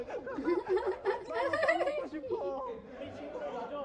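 Several young men talking over one another in Korean, with bits of laughter.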